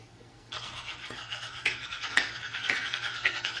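Manual toothbrush scrubbing teeth: a rhythmic brushing noise that starts about a second in and cuts off abruptly just before the end.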